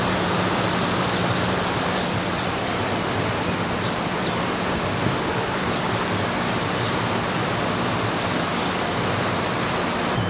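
A steady, even rushing noise that sets in abruptly just after the start and cuts off abruptly near the end, over a faint low hum.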